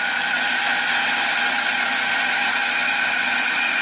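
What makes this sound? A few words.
bandsaw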